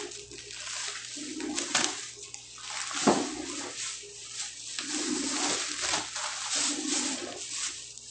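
Plastic shopping bags and packaging rustling and crinkling in uneven bursts as items are handled and pulled out, with a single sharp click about two and a half seconds in.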